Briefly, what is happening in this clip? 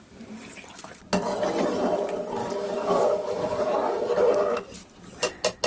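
A metal utensil stirring and scraping inside a metal cooking pot.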